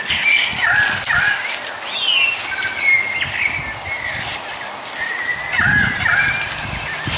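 Birds calling in short gliding, warbling phrases, in two bursts. About five and a half seconds in, a soft rustle of soil and plants being handled.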